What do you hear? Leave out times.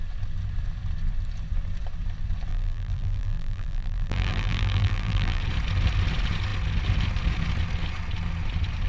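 Wind buffeting the camera's microphone beside a moving car's open window, with a steady low rumble of car and road noise.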